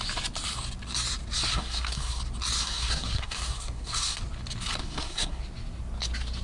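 Paper and plastic crinkling and rustling in irregular bursts as a K-pop album's contents are handled, over a low steady hum; the sound cuts in abruptly at the start.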